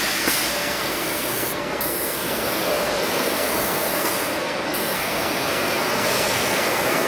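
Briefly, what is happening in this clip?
Airless paint spray gun of a Tornado Tiger 60:70 sprayer spraying paint at high pressure: a loud, steady hiss, briefly dropping off a few times, with a steady hum underneath.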